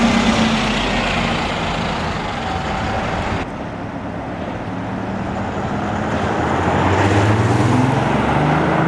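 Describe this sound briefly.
Diesel buses running in street traffic.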